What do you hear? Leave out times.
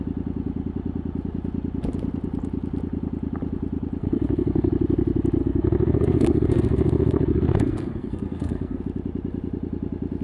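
Honda NC750X parallel-twin engine through a Hurric Pro 2 aftermarket exhaust, heard onboard.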